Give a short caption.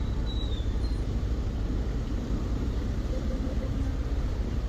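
Motorcycle riding through floodwater: the engine running while the front wheel splashes and sprays water, over a steady low rumble.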